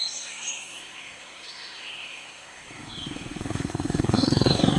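Birds chirping and whistling, with one clear whistle that rises then falls near the end. From about halfway through, a motorcycle engine fades in underneath and grows steadily louder.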